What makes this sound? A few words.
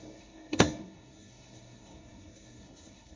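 cabinet door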